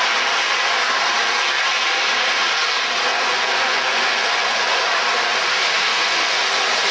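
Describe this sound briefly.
A pack of winged outlaw dirt kart engines racing together, their sound blending into one steady, loud drone.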